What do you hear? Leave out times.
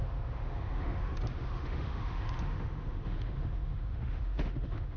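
Wind buffeting the microphone of a handlebar-mounted action camera on a moving electric scooter, with scattered knocks and rattles as the scooter rolls over the sidewalk's concrete seams.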